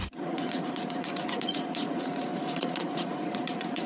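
Metal putty knives scraping and clicking against a veneer board as wood filler is spread thin, in many small irregular scratches and ticks, over a faint steady hum.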